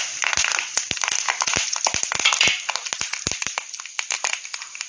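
Fresh curry leaves spluttering in hot oil in a kadai: a fast, irregular run of sharp pops and crackles that thins out a little near the end.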